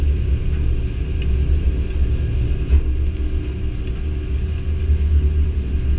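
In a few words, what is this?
pickup truck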